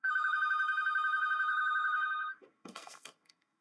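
A telephone ringing: one trilling ring lasting a little over two seconds, cut off, then a short clatter as the receiver is picked up.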